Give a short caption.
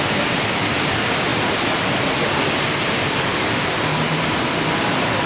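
Heavy rain pouring down onto a street, a steady, even hiss of downpour.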